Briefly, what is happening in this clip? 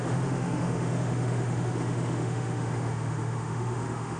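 Fire engine running, heard from inside its cab.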